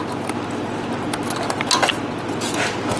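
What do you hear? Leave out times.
Light metallic clinks and scrapes of a steel exhaust flex pipe and its flange bolts being handled and fitted against the exhaust flange.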